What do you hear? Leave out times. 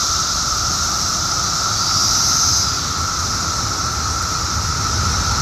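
Dense chorus of Brood X periodical cicadas.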